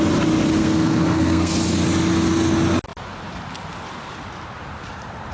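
A motor vehicle runs loud and close, with a steady motor whine over a low rumble. It cuts off abruptly a little over halfway through, leaving quieter street traffic noise.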